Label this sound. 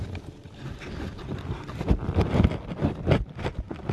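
footsteps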